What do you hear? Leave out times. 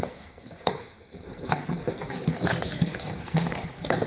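A Yorkshire terrier puppy's claws and paws tapping on a hardwood floor as it scampers about, in many quick, irregular taps.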